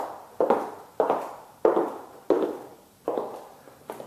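Footsteps on a hard floor, about six steps spaced roughly 0.6 s apart, each a sharp knock with a short ring in the room, growing fainter near the end.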